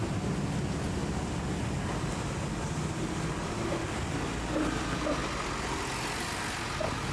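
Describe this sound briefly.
Diesel engines of large coach buses running as they crawl past at close range, a steady low drone. Short horn toots sound over it.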